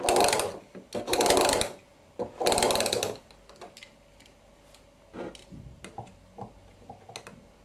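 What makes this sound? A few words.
ratchet mechanism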